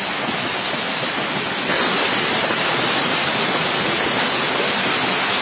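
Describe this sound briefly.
Steady rushing of a river and small waterfall.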